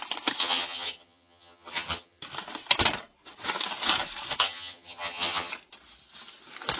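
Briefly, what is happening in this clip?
Stiff brown kraft paper crinkling and tearing as wrapped packets of 7.62×39 ammunition are pulled open, mixed with light clicks of the cartridges and their stripper clips being handled.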